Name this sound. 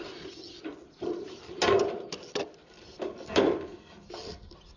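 tin snips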